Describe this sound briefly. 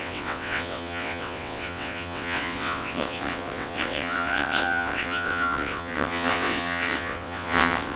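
A group of ducklings peeping and chattering continuously in many short overlapping calls, with quick clicks of bills pecking at feed in a plastic basin.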